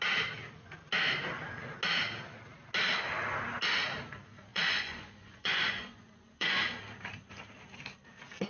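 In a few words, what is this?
hammer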